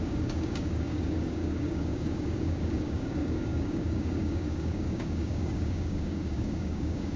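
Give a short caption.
Boeing 777-300 airliner heard from inside the cabin while rolling along the runway just after landing: a steady low rumble of engines and wheels with a faint whine, easing off a little as the aircraft slows.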